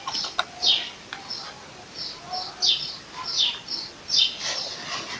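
A small bird chirping over and over, faint short high chirps that drop in pitch, about two to three a second; a couple of faint clicks near the start.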